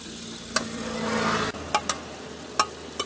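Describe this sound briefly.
Paneer and vegetables sizzling as they fry in oil in a metal kadhai, while a metal spatula stirs and scrapes against the pan in frequent sharp clicks.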